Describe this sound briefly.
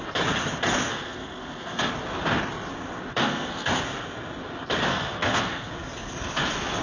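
Intercity passenger train coaches passing close by at speed. Their wheels clatter over the rail joints in a steady, repeating rhythm of sharp clicks over a constant rushing rumble.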